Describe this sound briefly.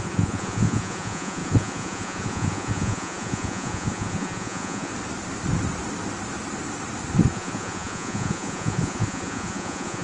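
Steady background hiss with irregular low bumps and rumbles on the microphone, the handling noise of a hand-held phone being moved about.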